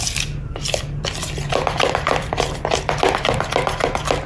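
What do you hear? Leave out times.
Metal spoon clicking and scraping against the side of a mixing bowl while stirring thick caramel sauce.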